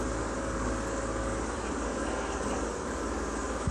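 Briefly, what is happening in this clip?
125B hydraulic excavator's diesel engine running steadily under digging load, its hum rising and falling a little. Several clanks and knocks from the bucket and boom working in sandy gravel break through it.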